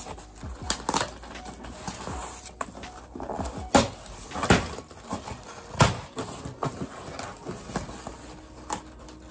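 Cardboard shipping box being pulled open by hand: rustling and scraping of cardboard and packing tape, with three loud sharp rips about four, five and six seconds in.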